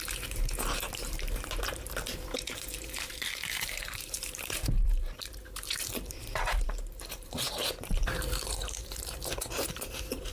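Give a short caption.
Close-miked chewing and biting of meat and rice eaten by hand, with irregular wet mouth clicks and crunches, over a faint steady hum.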